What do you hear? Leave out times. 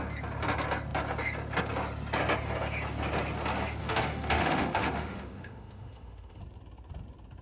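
Mahindra 475 DI tractor's diesel engine running and revving as it works the trailer's tipping hydraulics.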